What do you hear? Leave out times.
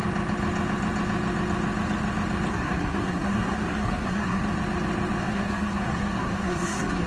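Cummins diesel engine of a 105 kW generator in a sound-attenuated enclosure starting.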